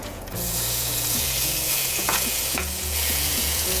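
Raw beef fajita meat scraped from a cutting board into a hot frying pan greased with its own rendered fat: the sizzle starts about half a second in as the meat hits the pan and holds steady, with a few sharp clicks.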